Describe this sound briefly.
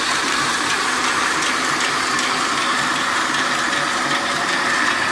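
Stainless steel wire circular knitting machine, used to make scourer mesh, starting up and running steadily with a fast, even mechanical clatter.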